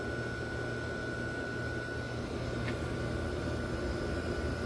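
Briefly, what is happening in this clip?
1984 Amana 24,000 BTU air conditioner with a Tecumseh AB compressor running, heard up close: a steady low hum and a thin steady whine over an even rushing noise.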